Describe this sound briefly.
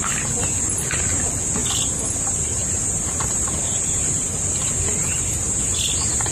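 Crickets trilling in a steady high drone, with a few faint short chirps now and then.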